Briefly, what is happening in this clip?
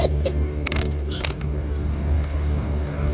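A steady low mechanical hum.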